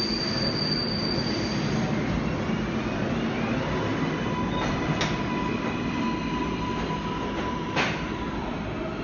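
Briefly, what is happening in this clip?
NYC subway R142/R142A train running through the tunnel.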